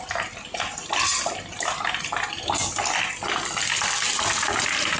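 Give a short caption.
Breaded chicken cutlet deep-frying in hot oil: a steady sizzle full of small pops and crackles.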